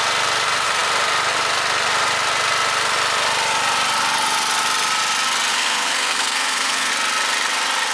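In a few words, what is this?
rain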